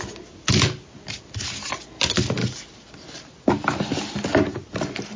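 Packaging being handled and opened by hand: a series of short rustles, crinkles and light knocks of cardboard and plastic, the sharpest about three quarters of a second in.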